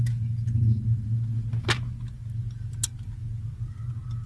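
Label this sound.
screwdriver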